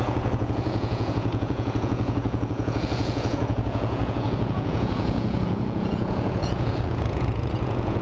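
Suzuki Raider R150 carb's single-cylinder four-stroke engine idling close by, a steady low running note with an even pulsing beat.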